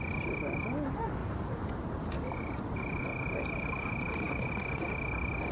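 A cheap Nokia Windows phone drops onto pavement near the end and clatters apart, its case and battery coming off. Before that, a steady high-pitched tone runs on, dropping out for about two seconds, over faint voices.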